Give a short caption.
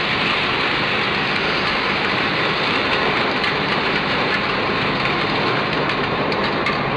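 Snack packing line running: a steady, rain-like rattle of puffed snacks on a vibratory feeder and dropping into the buckets of a Z-type bucket elevator, over a steady machine hum.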